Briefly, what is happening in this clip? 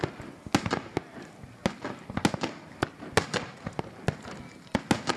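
Aerial fireworks shells bursting in a rapid volley.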